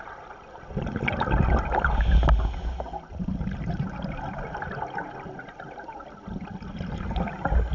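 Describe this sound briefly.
Scuba diver breathing through a regulator underwater.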